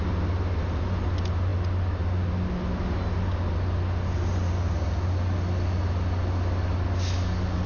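Steady low drone of idling trains at a station platform, with two hisses of released air, one about halfway through and a shorter, sharper one near the end. A couple of sharp clicks come about one and a half seconds in.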